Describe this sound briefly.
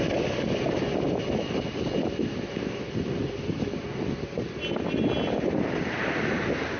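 Urban street traffic.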